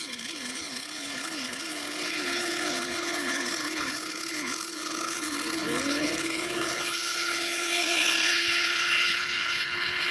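Several nitro-powered radio-controlled racing boats running on the water, their small glow engines whining and changing pitch as they circle. Over the last few seconds one grows louder and holds a steady high whine as it runs at speed.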